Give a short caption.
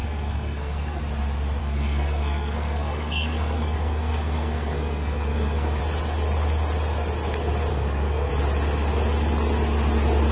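Heavy diesel truck engines running as the trucks move slowly past at close range.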